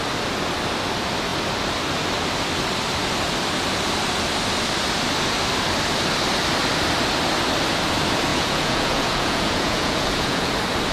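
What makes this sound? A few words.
ambience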